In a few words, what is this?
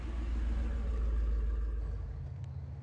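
rumble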